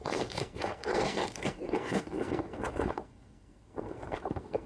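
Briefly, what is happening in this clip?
Close-miked eating: wet chewing, crunching and mouth smacking as large lettuce-wrapped bites of meat and rice are chewed. It comes as a dense, irregular run of crunches and clicks.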